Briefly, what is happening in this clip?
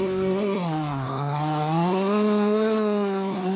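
Chainsaw cutting into a coconut palm trunk. The engine's pitch wavers up and down as it works under load in the cut.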